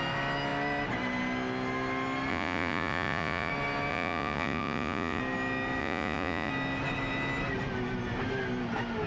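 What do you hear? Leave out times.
BMW Z4 GT3's 4.4-litre V8 at full throttle, heard from the cockpit. The pitch climbs through the gears and drops sharply at each upshift.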